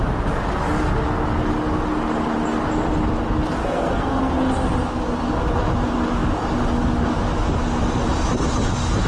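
Wind rushing over the microphone and tyre rumble from an electric scooter riding along a street, with a faint steady hum under it.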